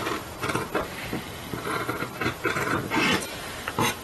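Large fabric scissors cutting along the edge of cotton fabric backed with sticker paper: a run of quiet, irregular snips and scrapes.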